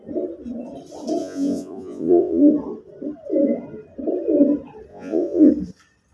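Domestic pigeons cooing: a continuous run of low coos, one about every half second to a second.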